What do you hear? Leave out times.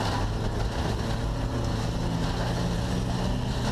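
Stock car engine running hard from inside the stripped-out cockpit, its pitch stepping up and down with throttle and gear changes.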